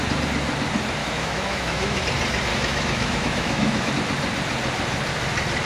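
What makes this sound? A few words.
road roller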